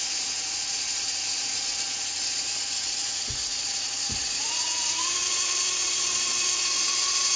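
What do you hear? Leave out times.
Small electric motor of a model locomotive running on a bench power supply after a couple of brief clicks.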